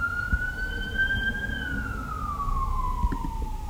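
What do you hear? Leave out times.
A faint siren wailing.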